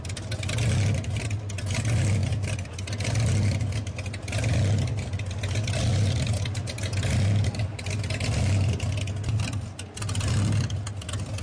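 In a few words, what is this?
car engine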